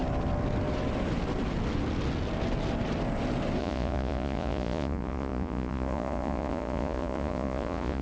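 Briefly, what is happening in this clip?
Bajaj Pulsar NS 200 motorcycle's single-cylinder engine running on the move, its pitch climbing and dropping back again several times, under heavy, steady wind noise on the microphone.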